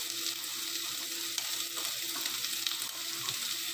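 Sliced onion, garlic and chopped ginger sizzling steadily in hot oil in a pot, with small crackles.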